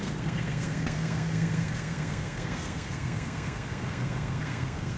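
An engine running steadily with a low hum, and one sharp click about a second in.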